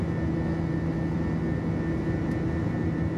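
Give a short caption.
Airbus A321 cabin noise during the climb after takeoff, heard beside the wing-mounted jet engine: a steady, even drone of engine and airflow with a constant low hum and a thin higher whine.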